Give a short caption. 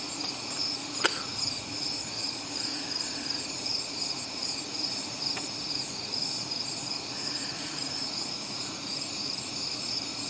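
Crickets chirring steadily in a night insect chorus, over a steady low hum.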